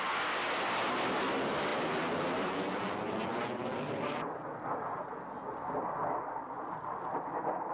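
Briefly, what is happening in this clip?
Saab J35 Draken jet fighter's afterburning turbojet passing close and climbing away.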